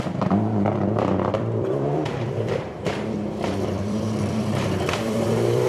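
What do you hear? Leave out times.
Rally car engines revving hard as the cars run through a street stage, the pitch climbing and dropping with throttle and gear changes.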